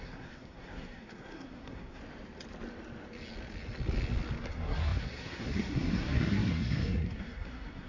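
Wind buffeting the microphone as a steady low rumble, with a stronger gust of rushing hiss from about three and a half to seven and a half seconds in.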